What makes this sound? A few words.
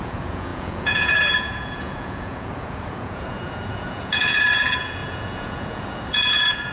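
light-rail train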